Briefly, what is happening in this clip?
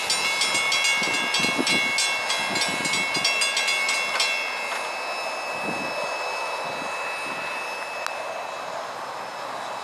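Florida East Coast Railway freight train of trailers on flatcars rolling slowly and braking to a stop.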